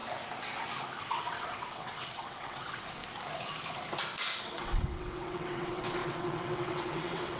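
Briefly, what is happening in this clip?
Water trickling in a tiled indoor bath.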